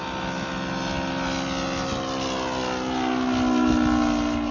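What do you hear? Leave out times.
Seagull Extra 300 radio-controlled aerobatic model plane's engine and propeller in flight, the pitch repeatedly swinging up and down as it makes passes and manoeuvres.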